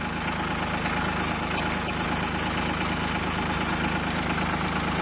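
A 1981 tractor's engine idling steadily.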